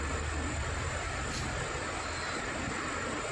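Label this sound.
insects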